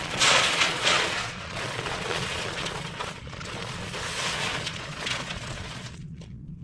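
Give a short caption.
Dry concrete mix poured from a bag into a wheelbarrow.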